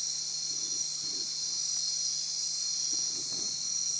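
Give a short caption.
Steady, unbroken high-pitched chorus of tropical insects trilling together in a Guianan marsh, with a low steady hum underneath and a few faint knocks.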